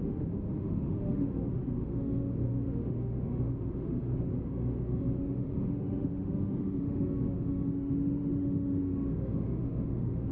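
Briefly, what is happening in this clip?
Caterpillar D5K2 crawler dozer's four-cylinder diesel engine running steadily, its pitch wavering slightly.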